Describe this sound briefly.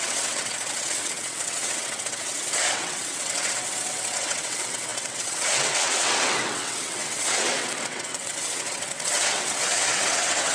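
Monster truck engine revving in repeated surges.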